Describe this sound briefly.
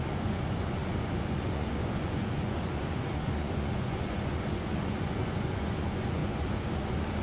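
KiHa 40 diesel railcar's engine idling steadily while the car stands with its door open.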